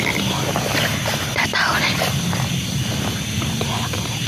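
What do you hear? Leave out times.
Plant stems and palm fronds being hacked with a blade.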